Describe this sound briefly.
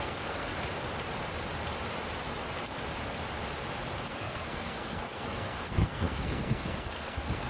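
Heavy rain falling steadily, a dense, even hiss.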